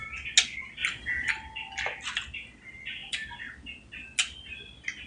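A small bird chirping and twittering in short, quick calls, with scattered sharp clicks.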